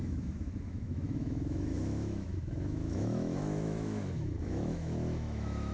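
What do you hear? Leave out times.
Kawasaki KVF 750 Brute Force quad's V-twin engine, heard from the saddle, revving up and down repeatedly while riding over sand mounds.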